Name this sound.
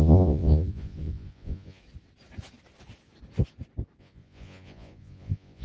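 wind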